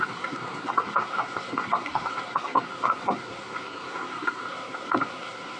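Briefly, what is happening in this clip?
Irregular clicks and knocks from a kayak and a spinning rod and reel being worked against a hooked fish, the angler pumping the rod and cranking the reel, with water lapping at the hull.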